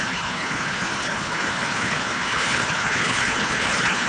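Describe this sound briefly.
Bell 429 helicopter's Pratt & Whitney PW207D turboshaft starting: a high whine that climbs steadily in pitch as the engine spools up, growing steadily louder as the rotor begins to turn.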